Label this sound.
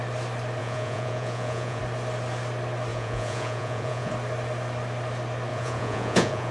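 hum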